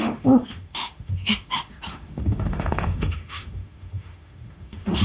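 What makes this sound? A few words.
dog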